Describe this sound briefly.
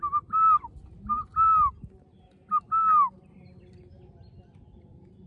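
A bird calling.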